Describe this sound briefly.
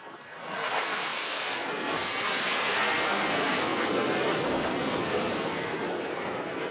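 Fighter jet's engines at full launch power as it climbs away from the carrier.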